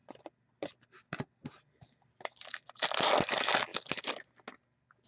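Trading cards being flicked and slid in the hands with light clicks, then a foil card pack torn open with a crinkling rip lasting about a second and a half, about two and a half seconds in.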